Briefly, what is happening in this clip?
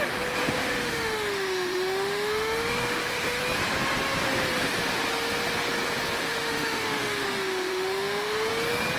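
Suzuki Bandit motorcycle's inline-four engine running on the move, its pitch rising and falling gently with the throttle, over a steady rush of wind and wet-road noise.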